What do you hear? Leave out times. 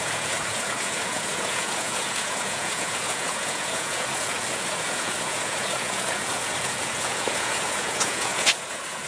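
Water splashing steadily down a small stone garden waterfall fountain, a constant rushing hiss whose level steps up or down suddenly a few times.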